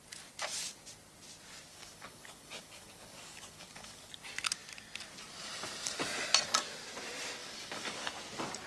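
Paper rustling and small clicks as papers are handled on a desk, faint at first and getting busier about six seconds in, with a few sharper clicks.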